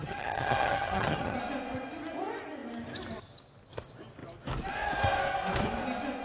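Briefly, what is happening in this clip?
Basketball bouncing on a hardwood court in a gym, a string of short sharp knocks, with voices in the hall behind them.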